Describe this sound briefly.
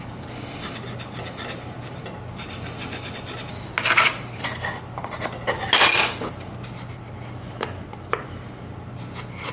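Hand file rasping across the teeth of a frame saw blade clamped in a vise.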